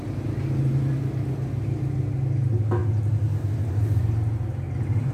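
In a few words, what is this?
rumble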